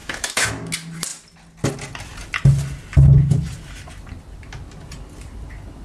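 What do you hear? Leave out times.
Plastic laptop battery case being pried apart with a screwdriver and handled: irregular clicks, snaps and scraping of hard plastic.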